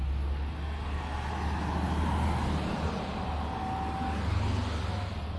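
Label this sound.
tram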